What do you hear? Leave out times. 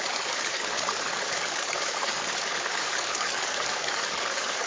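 Small creek trickling steadily over rocks in a short cascade.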